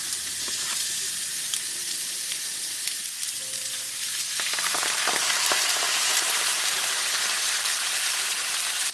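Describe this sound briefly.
Sliced ginger and onion sizzling as they are sautéed in hot oil in a pan, with clicks and scrapes of a spatula.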